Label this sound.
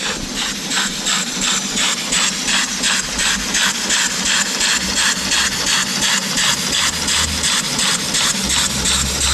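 steam engine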